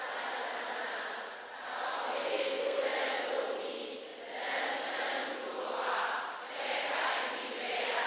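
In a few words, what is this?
group chanting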